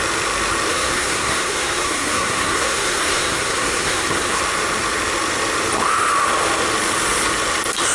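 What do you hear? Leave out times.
Steady, even hiss of room noise during a pause in pipe smoking.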